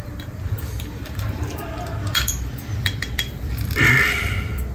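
Scattered sharp metal clicks and scrapes of a tool working at the caseback of a cheap watch, trying to pry the tight-fitting back open.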